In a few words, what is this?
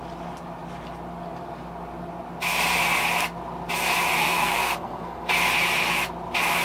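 airbrush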